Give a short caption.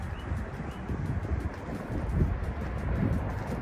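Wind rumbling on the microphone outdoors.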